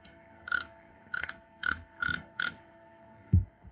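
Five quick computer keyboard key clicks, about half a second apart, after one lighter click; the keys are used to paste a copied image. A single low thump follows near the end, over a faint steady hum from the recording setup.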